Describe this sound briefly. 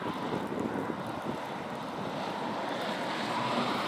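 Traffic on a snow-covered interstate in blizzard wind, with wind buffeting the microphone.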